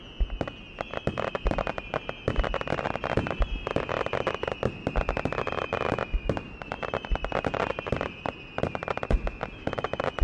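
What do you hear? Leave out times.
Extra-large star mine fireworks barrage by Katakai Fireworks.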